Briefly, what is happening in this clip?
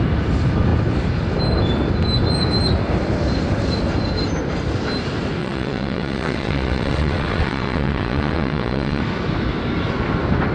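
Hitachi 870 excavator at work loading haul trucks: its diesel engine and hydraulics run with a steady low rumble.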